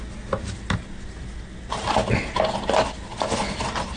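Hard plastic clicks, knocks and rubbing as a GoPro in its cage is handled and fitted onto a helmet mount. A couple of single clicks come first, then a busier run of clicks and scraping about two seconds in.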